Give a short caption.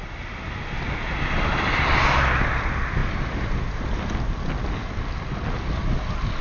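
Wind buffeting the microphone of a camera on a moving bicycle, with a steady low rumble.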